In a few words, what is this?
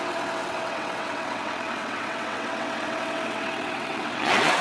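motorcycle engine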